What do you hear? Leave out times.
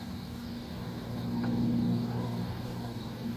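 Scattered light metallic clicks.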